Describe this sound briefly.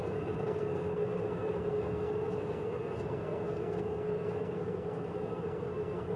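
Steady cabin noise inside an Airbus A319-100 in flight.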